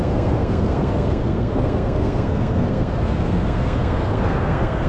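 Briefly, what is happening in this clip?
Steady road noise of a car cruising on an expressway: a low rumble of tyres on asphalt mixed with wind noise, even and unbroken throughout.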